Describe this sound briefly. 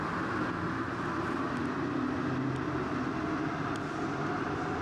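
Alstom NS-16 rubber-tyred metro train pulling out of the station and running off into the tunnel.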